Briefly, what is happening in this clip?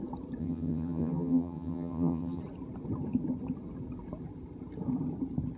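Muffled underwater ambience picked up by a camera below the surface.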